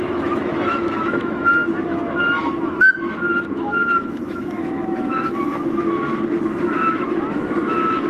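Riding on a miniature park railway train behind a small live-steam locomotive: the cars' wheels run steadily along the track, with short high-pitched squeaks coming and going. A single sharp knock sounds about three seconds in.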